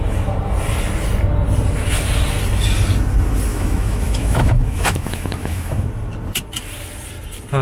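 Low rumble of a car's engine and tyres heard inside the cabin as it creeps into a parking space. About halfway through there is one brief loud sound, then a few sharp clicks, and the rumble falls away as the car comes to rest.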